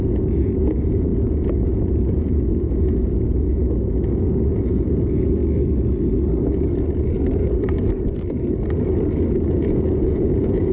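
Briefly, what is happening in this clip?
Steady low rumble of wind buffeting the microphone of a camera on a moving bicycle, with city street traffic mixed in.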